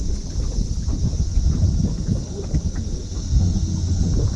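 Wind buffeting the microphone: a loud, irregular low rumble.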